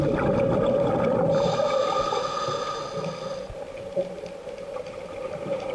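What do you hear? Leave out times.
Scuba regulator breathing heard underwater.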